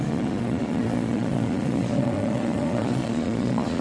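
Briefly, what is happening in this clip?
Excavator's diesel engine running steadily under load, heard from the cab.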